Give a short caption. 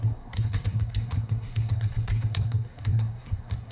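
Typing on a computer keyboard.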